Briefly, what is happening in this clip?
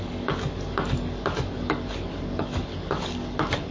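Chef's knife chopping chicken liver on a cutting board, mincing it to a paste.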